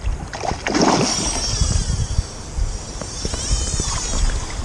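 Lapping and rippling river water at the shore, with low wind rumble on the microphone; a brief faint noise about a second in.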